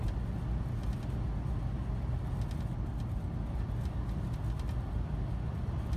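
Steady low drone of a semi truck's diesel engine and road noise heard from inside the cab while cruising at highway speed.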